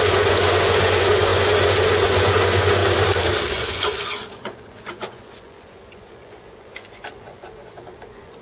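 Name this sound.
lathe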